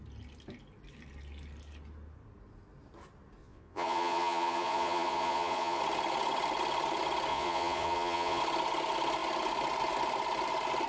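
A small 12-volt tire-inflator compressor switches on about three and a half seconds in, runs steadily for about seven seconds, then cuts off suddenly. It is re-pressurising the can of fuel and injector cleaner that feeds the injector rail after the pressure ran out.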